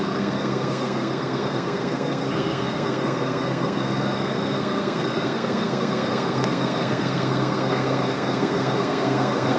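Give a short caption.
Steady machinery and ventilation drone in a ferry's enclosed steel vehicle deck.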